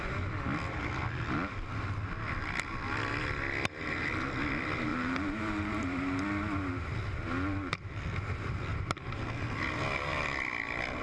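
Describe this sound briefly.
Motocross bike engine heard close up while racing, its pitch repeatedly rising and falling as the rider works the throttle and gears, with a few sharp knocks along the way.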